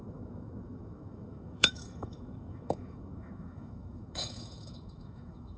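Sharp impact sounds of softball ground-ball practice: one loud crack a little past one and a half seconds in, two lighter knocks soon after, then a short metallic clink near the end, over a steady low outdoor background noise.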